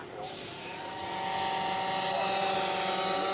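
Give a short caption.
Large multi-engine RC scale model aircraft flying past, its engines giving a steady drone.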